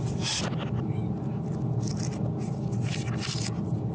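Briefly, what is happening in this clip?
Cardboard, paper and plastic packaging being handled on a desk: scattered rustles, scrapes and sharp clicks over a steady low hum.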